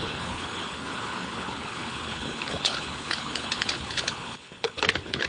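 Gasoline being pumped through a fuel nozzle into a car's tank: a steady rushing hiss with sharp clicks over its last couple of seconds. The flow stops about four and a half seconds in, and a few more clicks follow.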